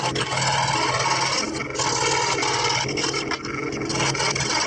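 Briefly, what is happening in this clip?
A few light knocks as a plywood piece is handled on a scroll saw table.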